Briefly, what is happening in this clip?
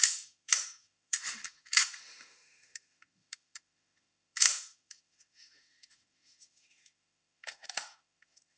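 FED-3 rangefinder camera being worked by hand: its focal-plane shutter firing and its top-plate controls clicking, in a string of sharp mechanical clicks at irregular intervals.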